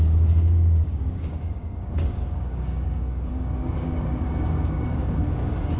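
Alexander Dennis Enviro 400 double-decker bus engine running with a deep rumble. The rumble drops sharply in level under a second in, as the engine eases off, then runs on steadier and quieter, with a few light clicks and rattles.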